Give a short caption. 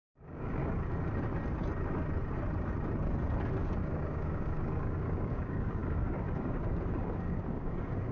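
Farm tractor engine running steadily as the tractor drives along a dirt track, heard from the open driver's seat, with a thin whine over the engine noise.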